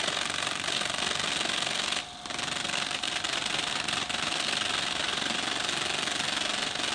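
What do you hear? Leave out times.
Small desk fan's spinning blades rapidly slapping against fingers held into them: a fast, continuous rattling buzz with a steady motor hum beneath.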